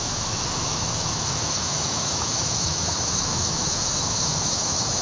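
Steady high-pitched drone of summer woodland insects, with a soft hiss underneath and no other clear event.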